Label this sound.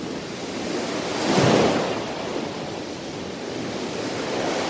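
ocean waves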